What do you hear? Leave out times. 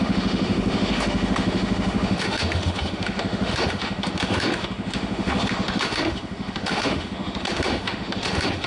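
Carburetted Yamaha Xeon 125 scooter's single-cylinder four-stroke engine running unevenly with irregular sharp knocks.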